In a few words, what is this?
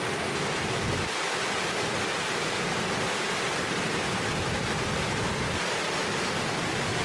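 river weir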